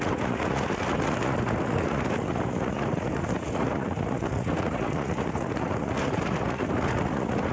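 Loud, steady wind buffeting on the microphone mixed with the running engines of motorcycles riding alongside.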